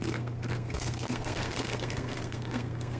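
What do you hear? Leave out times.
Potato chips being crunched in the mouth, a few crisp crackles at a time.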